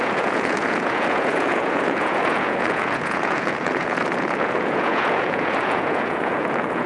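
Steady rush of wind buffeting a helmet-mounted camera's microphone while riding a mountain bike downhill on dry singletrack. A few faint clicks and knocks come from the bike over bumps near the end.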